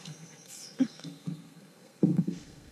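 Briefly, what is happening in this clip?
A hooked carp splashing in the shallows as it is played in and landed at the bank, with scattered knocks and sloshes.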